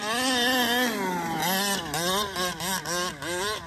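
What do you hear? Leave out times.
The HPI Baja 5T RC truck's OBR full-mod 30.5cc Zenoah two-stroke engine, fitted with a DDM Dominator pipe, running very loud and revving up and down over and over as the truck is driven hard on sand.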